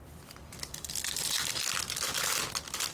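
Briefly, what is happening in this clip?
A foil-wrapped pack of 2024 Topps Big League baseball cards being torn open by hand.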